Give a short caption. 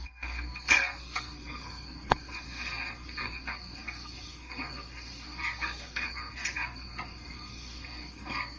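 A steady night chorus of crickets trilling outside a barn owl nest cavity. A few sharp scratches and clicks sound as the barn owl shifts on the cavity floor.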